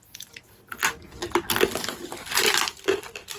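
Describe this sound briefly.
Crinkly plastic candy packaging being handled and torn open, in several bursts of crackling.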